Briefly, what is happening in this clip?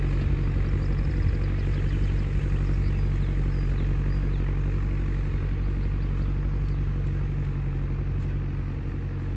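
IHC 844 tractor's diesel engine running steadily under load as it pulls a meadow roller away, a low drone that slowly fades with distance.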